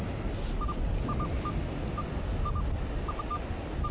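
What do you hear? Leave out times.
Wind rumbling on the microphone over ocean surf, with short high beeps, often in pairs, from a Minelab Manticore metal detector sounding on targets as it sweeps.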